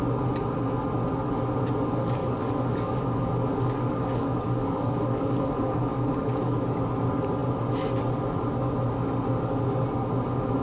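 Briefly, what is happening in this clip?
Steady hum of room noise, with a few faint clicks as the small model pieces are handled and pressed together.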